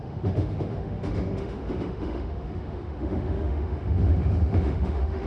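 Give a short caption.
Hankyu electric commuter train running, heard from inside the passenger car: a steady rumble of wheels and running gear.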